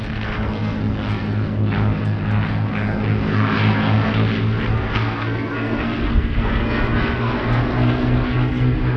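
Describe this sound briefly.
Two Supermarine Spitfire Mk IXs' Rolls-Royce Merlin V12 engines running overhead in formation.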